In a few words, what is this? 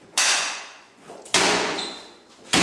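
sword and shield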